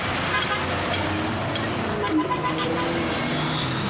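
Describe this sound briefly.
Busy city street traffic with car engines running. Car horns honk over it.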